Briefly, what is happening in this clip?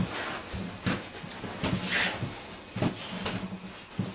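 Mother dog and her puppy playing on the floor: about five sharp knocks and bumps, with softer dog sounds between them.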